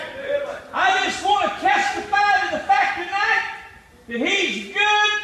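A man's voice calling out in short, loud phrases with sweeping pitch, in a large hall; the words are not clear, and there is a brief pause about four seconds in.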